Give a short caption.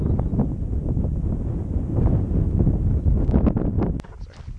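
Wind buffeting a camera microphone.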